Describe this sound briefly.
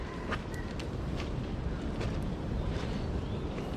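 A hiker's footsteps on a dirt forest trail, heard as scattered knocks and scuffs over a steady low rumble of noise on the microphone.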